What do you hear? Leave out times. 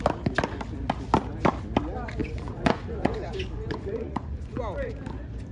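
Paddleball rally.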